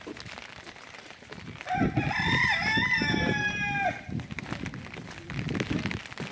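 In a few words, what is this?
rooster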